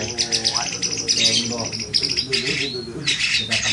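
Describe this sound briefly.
White-rumped shama (murai batu) singing: a fast, unbroken string of high trills and quickly repeated notes.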